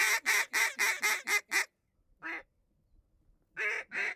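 A hunter blowing a duck call: a fast run of about ten loud quacks that stops a little under two seconds in, a single quack, then another quick run starting near the end.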